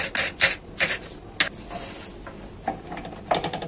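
Kitchen knife chopping red bell pepper on a bamboo cutting board: about five sharp knocks of the blade on the wood in the first second and a half or so. Softer, quick clicks near the end as the diced pieces are pushed together by hand.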